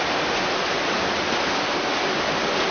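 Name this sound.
swimmers splashing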